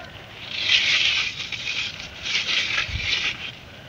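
A rooster's crow cutting off right at the start, then two short bouts of soft rustling as cucumber leaves brush against the phone moving through the vines.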